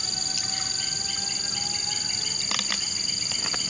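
Steady high-pitched drone of insects, with a couple of faint clicks from a plastic bottle being handled near the end.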